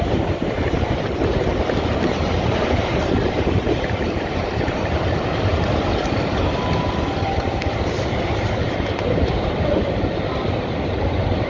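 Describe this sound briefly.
Train of coaches rolling slowly past on the rails, a steady low rumble.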